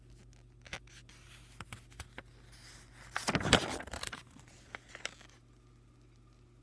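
Paper rustling and crinkling as a page of a paperback graphic novel is handled and turned. The rustling is loudest in one swish about three and a half seconds in, with scattered small clicks around it, and stops about five and a half seconds in.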